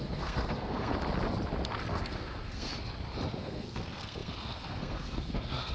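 Wind buffeting the microphone of a mountain bike's action camera during a fast downhill run, over the steady rumble of knobbly tyres on a dirt trail and scattered clicks and rattles from the bike.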